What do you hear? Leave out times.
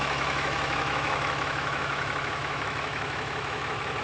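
2018 Ram 3500 pickup's engine idling steadily and smoothly.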